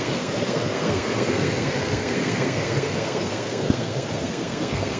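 River water rushing steadily, an even hiss of flowing water, with a few soft low thumps.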